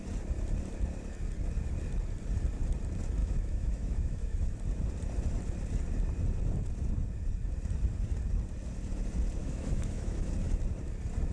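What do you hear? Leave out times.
Trail motorcycle engine running and pulling along a loose, rocky track, its pitch rising and falling with the throttle over a heavy rumble.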